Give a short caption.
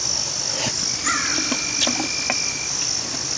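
A steady high-pitched trill of crickets and other insects, with wild birds whistling now and then.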